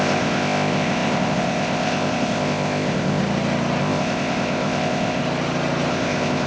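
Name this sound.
chipper-shredder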